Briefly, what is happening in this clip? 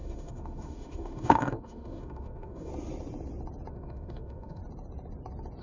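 Hands handling small plexiglass gearbox parts and a super glue bottle on a workbench.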